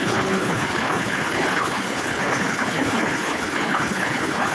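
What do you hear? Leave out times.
Heidelberg 28×40 sheet-fed offset printing press running at speed, a steady, dense mechanical clatter of rollers and sheet grippers feeding and delivering sheets.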